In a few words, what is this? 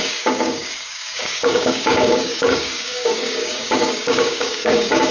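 stirring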